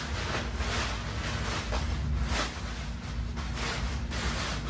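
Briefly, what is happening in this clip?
Plastic packaging rustling and crinkling in irregular bursts as a rubber bumper filler is pulled out of its bag and handled, with a low rumble underneath.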